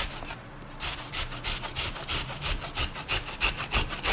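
Carrot being grated by hand on a metal-bladed Joseph Joseph box grater: quick rasping strokes, about four to five a second, with a short pause about half a second in.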